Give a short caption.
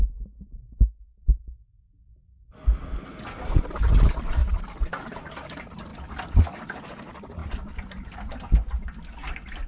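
Lake water splashing and churning right at the lens of a camera sitting at the water's surface.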